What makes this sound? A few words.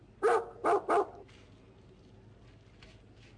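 dog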